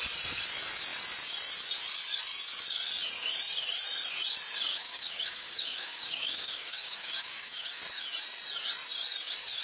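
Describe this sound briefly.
Electric motor and gears of a Tamiya TA01 radio-controlled drift car whining high-pitched as it drives around.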